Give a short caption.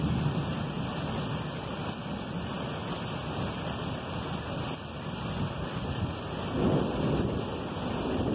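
Heavy thunderstorm rain falling steadily.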